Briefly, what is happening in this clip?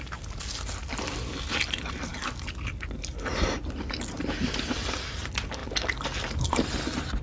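Close-miked eating sounds: crisp crunching bites into a crumb-coated fried cheese stick, mixed with chewing and slurping of noodles, as many irregular crackly clicks and mouth noises.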